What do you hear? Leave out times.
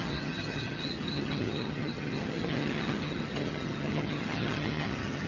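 Double-stack intermodal container well cars of a freight train rolling past.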